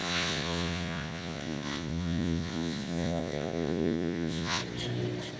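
A vehicle engine running, its pitch sliding down a little past the halfway point, with a short click near the end.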